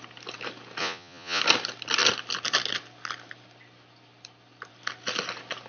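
Crinkling of a foil-lined Lay's potato chip bag being handled and tipped open, together with the crunch of chips being chewed. The crackling is densest and loudest from about one to three seconds in, then quiets, with a shorter burst near the end.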